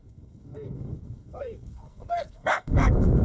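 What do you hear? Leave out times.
A dog barking a few times in short, separate barks over a quiet background.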